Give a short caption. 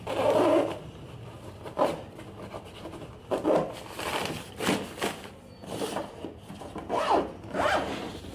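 Zipper in a suitcase's fabric lining being drawn open and shut in several short strokes, with the lining fabric rustling between them.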